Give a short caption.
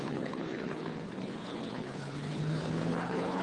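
Small pit bike motorcycle engines racing past, revving up and falling away again and again as the riders brake into corners and accelerate out.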